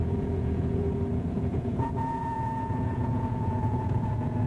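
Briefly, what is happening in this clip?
Cummins engine of an MCW Metrobus double-decker bus heard on board while driving.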